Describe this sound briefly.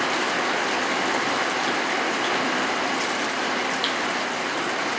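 Steady rain falling, an even hiss with a few faint drop ticks here and there.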